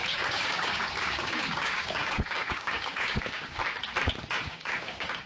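Audience applauding steadily, a dense patter of many hands clapping with a few louder single claps standing out.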